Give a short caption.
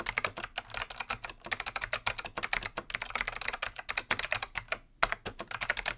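Fast typing on a Dell AT101 keyboard with click-modded Alps SKCM Black switches.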